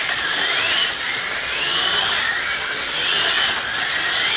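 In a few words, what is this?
slot car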